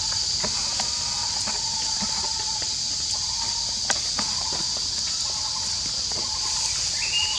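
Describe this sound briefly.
Steady high-pitched chorus of insects, with a fainter wavering hum beneath it and scattered soft clicks and rustles in dry leaf litter as small monkeys move and eat.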